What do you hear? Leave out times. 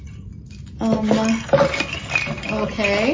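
Bamboo wind chime's hollow tubes and wooden beads clacking lightly as it is held up and untangled by hand.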